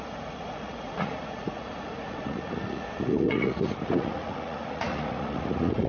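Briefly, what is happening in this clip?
Ford F350 Super Duty's 6.2-litre gas V8 idling steadily.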